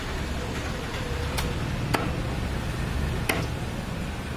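Butcher's cleaver chopping chicken on a wooden chopping block: four sharp chops at uneven intervals, over a steady low background rumble.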